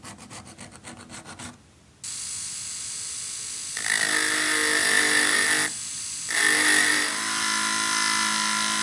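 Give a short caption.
Handheld rotary tool with a small grinding bit running against rusted metal, its motor whine stopping, restarting and shifting pitch as the bit is pressed on and lifted off.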